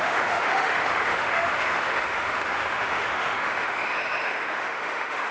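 Large audience applauding and laughing, the clapping loudest in the first seconds and easing slightly toward the end. A short high whistle sounds about four seconds in.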